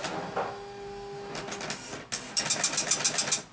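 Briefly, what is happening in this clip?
Epson LQ-300+ 24-pin dot matrix printer resuming after paper has been reloaded.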